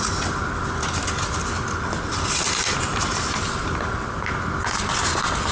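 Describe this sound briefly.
Origami paper crinkling and creasing under the fingers as it is folded, opened out and pressed flat: irregular crisp crackles and rustles, with a few sharper snaps.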